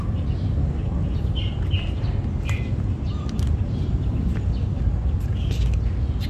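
A cat crunching dry kibble, heard as a few sharp crunches, with small birds chirping in the background over a low steady rumble.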